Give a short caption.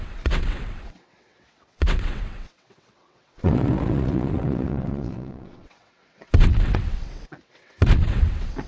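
A series of heavy explosion booms, about seven in all.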